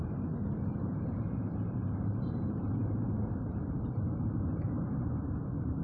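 Steady low rumble of traffic noise, continuous and unchanging, cutting off abruptly near the end.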